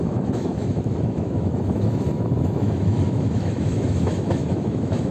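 Two passenger express trains running past each other on adjacent tracks. A steady rumble of coach wheels and bogies on the rails, with faint clicks of wheels over rail joints, is heard from the open door or window of one of the moving coaches.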